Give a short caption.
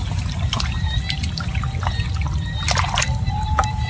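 Hands groping through shallow muddy paddy water.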